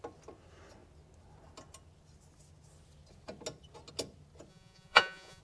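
Light metallic clicks and clacks of new Winmax W6.5 race brake pads being pressed into a disc brake caliper bracket, their steel backing plates knocking against the bracket and clips. The clicks come scattered and irregular, with a sharper knock about five seconds in.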